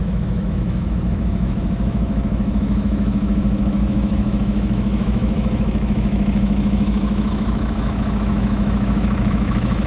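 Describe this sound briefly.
Scania R 500 tractor unit's 13-litre straight-six diesel idling steadily, with a couple of faint clicks.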